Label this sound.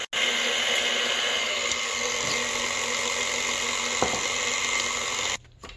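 stand mixer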